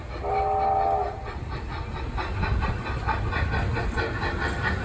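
Kiddie carnival train ride: a short train-whistle blast sounds about half a second in, one steady chord lasting under a second. Then a rapid, even clicking of about four to five clicks a second runs over a low rumble of the ride in motion.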